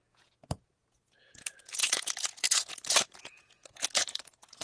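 A hockey card pack's wrapper being torn open and crinkled by hand: a single click, then a run of loud, crackling tearing and rustling from about one and a half seconds in.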